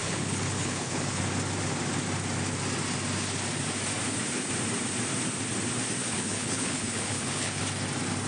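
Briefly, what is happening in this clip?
Tractor-driven Reinforce multi-crop thresher running steadily while threshing soybean: a constant low engine hum under the steady whir of the threshing drum and fan.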